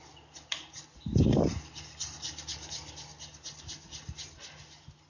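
Hands rolling a soft paratha dough ball between the palms, a faint rubbing with light ticks. There is one dull thump about one and a half seconds in.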